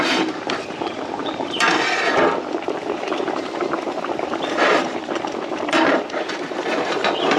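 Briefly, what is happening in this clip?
Metal ladle clinking and scraping against an aluminium cooking pot of beef bones and onions as it is stirred, in many short, irregular clinks.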